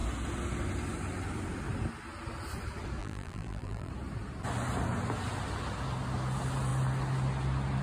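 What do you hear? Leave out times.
City street traffic, with heavy diesel trucks running low and steady as they idle and pull through intersections among passing cars, tyres hissing on wet pavement. The engine pitch changes abruptly a few times as one short clip cuts to the next.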